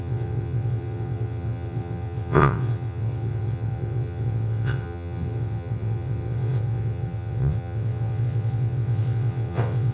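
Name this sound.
knife chopping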